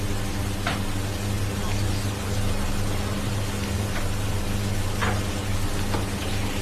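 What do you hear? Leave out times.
A steady low mechanical hum, with a few short sharp clicks scattered through it.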